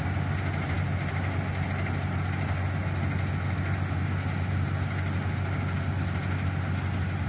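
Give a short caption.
Javatech rice combine harvester running steadily while harvesting, a constant loud engine hum mixed with the rushing noise of its cutting and threshing machinery.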